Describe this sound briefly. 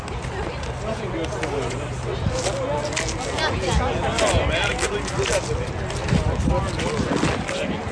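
Indistinct chatter of a group of people talking at once, with no clear words, over a low steady background hum.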